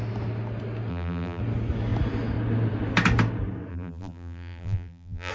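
Electric fan heater running with a steady hum and fan rush, switched off by its control knob about four seconds in, the fan noise then dying away. A few clicks during it, and a loud thump near the end.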